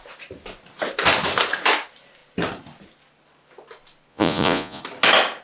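Footsteps and the rustle and knock of clothing and objects being handled, in short irregular bursts; the sharpest comes about five seconds in.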